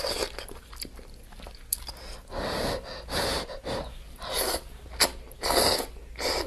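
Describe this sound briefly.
A person slurping noodles off chopsticks and chewing them close to the microphone: repeated short slurps with wet chewing between them.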